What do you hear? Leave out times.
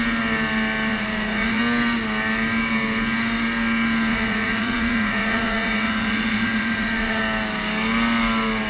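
Polaris 600 IQ snowmobile's two-stroke twin engine running along a trail, its pitch rising and falling as the throttle is worked.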